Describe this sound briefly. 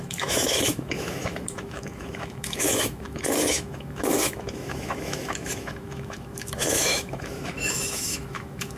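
Close-miked eating of thick, chewy udon noodles in cream sauce: chewing and slurping mouth sounds, with about six short loud bursts spread through.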